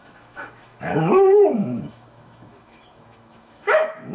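Dog vocalizing in drawn-out, pitched whine-howls that rise and fall in pitch: one call about a second long, then a sharp click and a second call starting near the end.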